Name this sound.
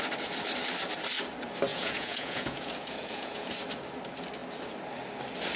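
paper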